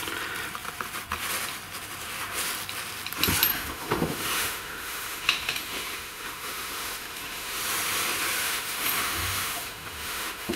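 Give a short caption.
Small steel spanners worked on two nuts locked against each other on a threaded rod: faint metallic scraping and clinking.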